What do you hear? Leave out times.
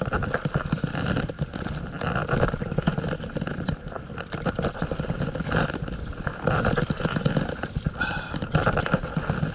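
Paddle strokes in sea water from a stand-up paddleboard.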